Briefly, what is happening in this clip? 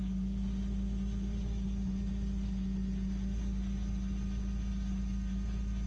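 A cold BMW engine running at a steady fast idle of about 2000 rpm in deep frost.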